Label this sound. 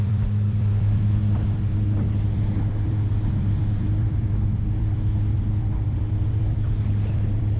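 outboard motor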